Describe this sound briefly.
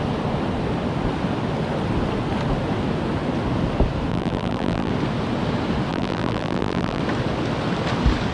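River rapids running, a steady rush of churning whitewater close to the microphone.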